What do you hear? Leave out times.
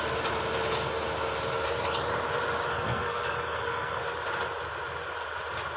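Kubota M6040 tractor's four-cylinder diesel engine running under load as it drags a tillage implement through dry soil.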